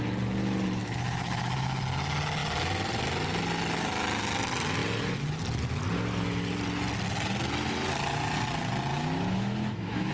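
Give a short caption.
Several demolition derby trucks' engines running loud, revving up and down over and over as the trucks push against each other.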